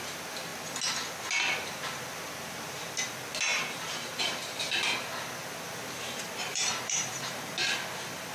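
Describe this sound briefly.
Scattered light clicks and taps of a metal speed square being set and shifted against a square steel tube, with a few short scratchy strokes of a marker.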